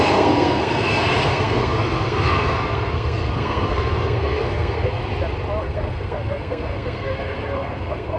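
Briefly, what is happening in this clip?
Jet engines of a twin-engine widebody airliner running at high power as it rolls down the runway, with a steady whine over a broad roar.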